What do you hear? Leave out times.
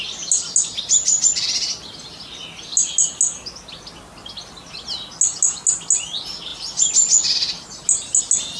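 Several small songbirds singing and calling together in a dense, continuous chorus of high warbles and trills.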